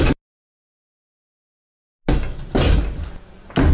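A heavy thud of a punch landing and a man hitting the floor, cut off at once into about two seconds of total silence. Room noise then comes back with two sharp knocks.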